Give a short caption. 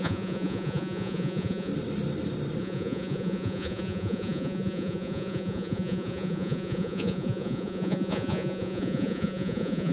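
Udon broth heating to a boil in a pan on a gas stove.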